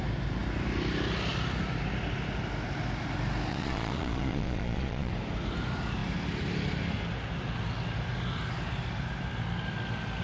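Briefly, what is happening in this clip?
Road traffic passing close by.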